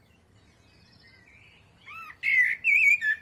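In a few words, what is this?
bird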